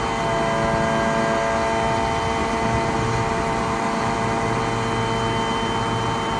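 Grab lorry's engine running to drive the hydraulics of its Atlas truck-mounted crane, a steady hum with a low rumble while the boom swings the grab.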